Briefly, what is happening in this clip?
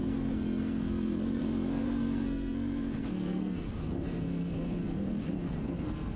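KTM 790 Adventure R's parallel-twin engine, fitted with an Arrow slip-on exhaust and racing mid-pipe, pulling and easing off under throttle on a dirt trail. Its pitch climbs and drops in steps with gear changes, over a steady low rumble of wind and road noise.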